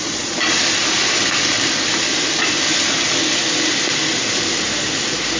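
Diced beans, carrots and potato sizzling steadily as they sauté in hot oil in a metal pan. A few sharp clinks of a steel ladle against the pan break in, the loudest just under half a second in.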